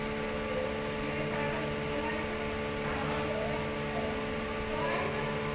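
Steady electrical mains hum, several steady tones over a faint hiss, with a few faint indistinct wavering sounds drifting in above it.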